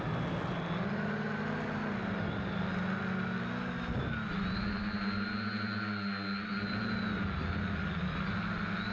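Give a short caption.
SK450KK2 quadcopter's electric motors and propellers whining, heard through a camera mounted on the quad's underside, the pitch rising and falling with the throttle.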